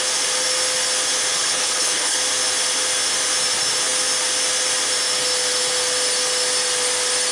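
Random orbital sander with dust extraction running steadily, sanding sprayable polyester filler on a car body panel: a constant hiss with a steady hum under it.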